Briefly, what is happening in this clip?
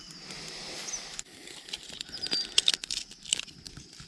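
Wood campfire crackling: irregular sharp pops and snaps.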